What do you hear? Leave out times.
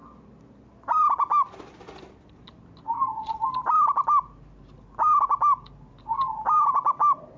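Zebra dove (perkutut) cooing.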